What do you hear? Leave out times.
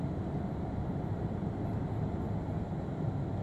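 Transjakarta city bus in motion, heard from inside the cabin: a steady engine and road rumble.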